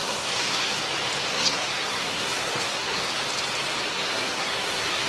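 Steady splashing and bubbling of water from the return pipes and aeration in a row of aquarium holding tanks, with a faint low hum underneath.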